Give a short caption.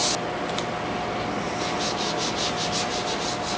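Hands rubbing briskly back and forth over blue masking tape on a brass sheet, smoothing it flat in quick, even strokes. The rubbing comes in two spells.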